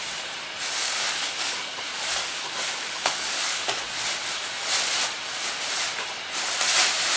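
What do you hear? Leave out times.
Thin plastic bag rustling and crinkling in uneven bursts as a kitten pushes its head into it and shifts and paws on it.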